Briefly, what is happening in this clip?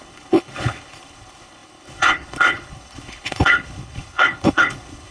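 Steel bricklaying trowel working brick and mortar.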